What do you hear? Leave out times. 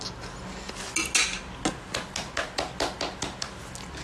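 Noodles being slurped and chewed.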